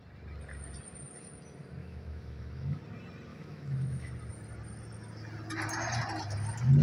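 Off-road race truck's V8 engine running as the truck approaches and passes close, growing louder as it nears, with a sharp loud burst about six and a half seconds in.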